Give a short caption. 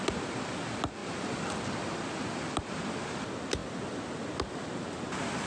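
Wood campfire crackling: six sharp, separate pops spread unevenly over a steady hiss.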